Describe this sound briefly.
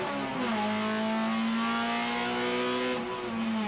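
Honda Civic EG6's four-cylinder engine at high revs, heard from inside the cabin on a race track.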